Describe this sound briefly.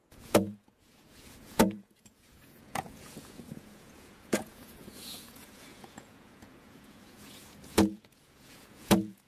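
A blade chopping into a wooden stake: about a dozen irregular sharp knocks, the loudest ones with a hollow wooden ring.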